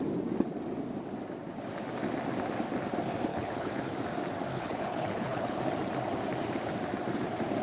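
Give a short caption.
Stadium pyrotechnics, with massed flares and spark fountains, make a continuous rushing hiss over the noise of a large crowd of football supporters.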